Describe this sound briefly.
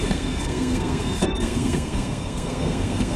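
Model train running past on the layout.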